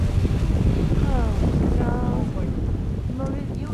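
Wind buffeting the microphone, a steady low rumble, with a few faint falling calls about a second in and again about two seconds in.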